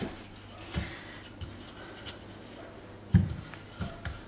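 A wooden rolling pin rolling out pastry dough on a floured benchtop, with a few soft thumps, the loudest about three seconds in.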